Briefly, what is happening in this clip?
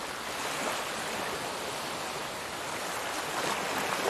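Small waves washing up the shore.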